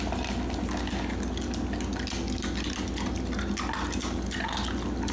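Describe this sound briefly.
Ice cubes clinking and shifting in a mixing bowl as a cat licks and noses at them: scattered sharp clicks and small clatters.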